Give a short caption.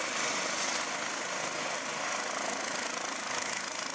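Eurocopter EC135 medical helicopter running on the ground, its turbines and main rotor turning at speed ahead of lift-off: a loud, steady chopping and turbine noise.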